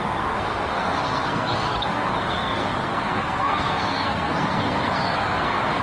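Small birds chirping, with short high calls scattered throughout, over a steady background rumble of outdoor ambience.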